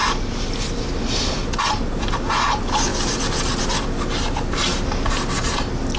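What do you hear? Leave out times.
Paper towel rubbed in repeated strokes over the gloss-coated plastic wing of a scale model aircraft, wiping off dried panel-line wash.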